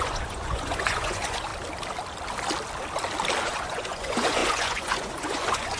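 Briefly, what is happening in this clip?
River water lapping and splashing in small waves: a steady wash of water broken by irregular little splashes.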